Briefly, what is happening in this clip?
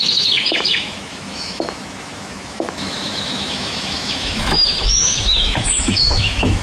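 Birds chirping and trilling.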